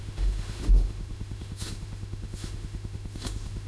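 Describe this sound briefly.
Paper towels being pressed and rubbed onto a wet, cured beef brisket on a sink drainer, drying it. Faint rustles and dabs.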